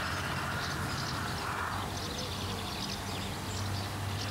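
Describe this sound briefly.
Outdoor ambience: insects chirping over a steady low hum, with faint scattered ticks.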